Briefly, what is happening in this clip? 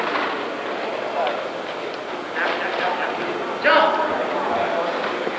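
Game sounds of wheelchair rugby on a wooden gym floor: players' indistinct voices throughout.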